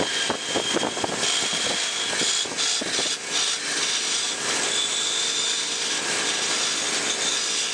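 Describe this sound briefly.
Wood lathe running with a steady hum while a hand-held turning tool scrapes and cuts the spinning wooden blank.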